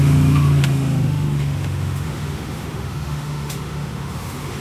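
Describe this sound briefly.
A motor vehicle engine running close by with a low, rapid putter.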